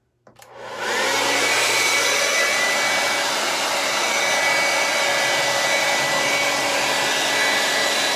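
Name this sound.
hair dryer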